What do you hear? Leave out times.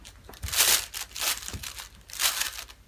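Fabric cat play mat rustling in several short, irregular bursts as a cat paws, rolls and wrestles with it and its feather toys.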